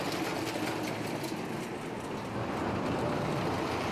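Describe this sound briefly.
Wooden roller coaster train (NAD Century Flyer) rumbling and clattering along its wooden track.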